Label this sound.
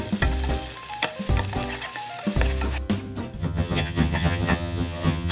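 frying onions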